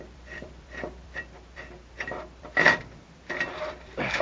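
Metal bearing pieces being worked loose by hand in a motor grader's drawbar trunnion housing: a sharp metal knock a little under three seconds in and a longer scraping clatter near the end. Under it runs a steady ticking, about two ticks a second.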